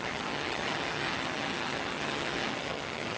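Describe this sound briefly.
New York City Subway R62A train running along elevated tracks, with steady wheel and rail rumble and clicking over the rail joints.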